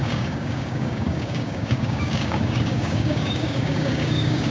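Riding noise from a bicycle moving along a wet tarmac road: wind rushing over the microphone and tyres hissing on the wet surface, over a low hum of town traffic that grows a little louder about halfway through.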